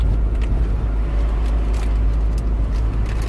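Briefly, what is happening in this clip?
Steady low rumble of a car driving, engine and road noise heard from inside the cabin.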